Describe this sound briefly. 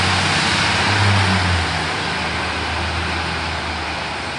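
Diesel engine of a fire department aerial ladder truck pulling out and driving off.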